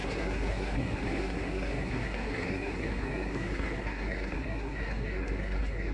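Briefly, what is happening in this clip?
Scania R420 truck's diesel engine idling steadily.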